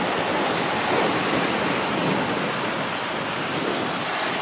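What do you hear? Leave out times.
Ocean surf washing onto a beach, with some wind on the microphone.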